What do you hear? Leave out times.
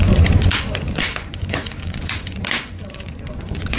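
Wood logs burning in a fireplace.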